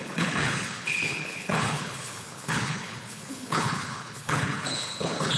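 A basketball bouncing on a gym floor, about one bounce a second, each bounce echoing in the hall. Short, high squeaks come in the second half.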